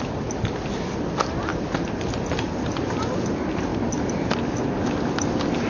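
Footsteps of a hiker walking downhill on a dirt and rock trail: irregular crunching clicks of boots on soil and stones over a steady low rushing noise.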